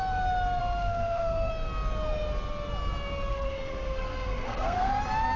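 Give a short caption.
Federal Q2B mechanical siren slowly winding down.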